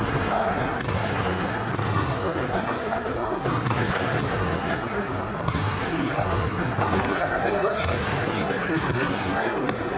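A basketball bouncing on a hardwood gym floor, with indistinct voices in the background.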